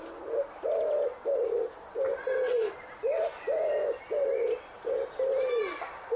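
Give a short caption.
Feral pigeon (rock dove) cooing.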